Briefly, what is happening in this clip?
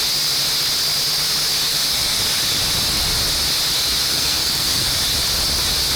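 Udi U818A quadcopter's motors and propellers whining, heard very loud and close through its onboard camera's microphone: a steady high whine over a hissing rush.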